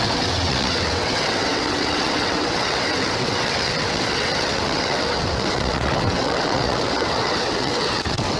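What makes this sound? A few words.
train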